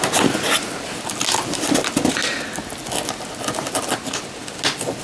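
Box cutter blade slitting the packing tape along the seam of a cardboard box: scattered scratchy scrapes and crackles of tape and cardboard, with a few sharper clicks, the loudest about four and a half seconds in.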